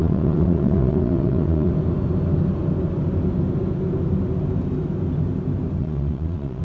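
Steady low road and engine rumble of a car being driven, heard from inside the cabin, growing quieter over the last couple of seconds.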